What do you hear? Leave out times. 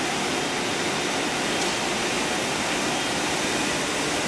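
Double-twist bunching machine running at speed: a loud, steady rushing whir with a few faint steady tones above it.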